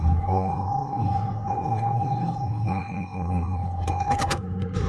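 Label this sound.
car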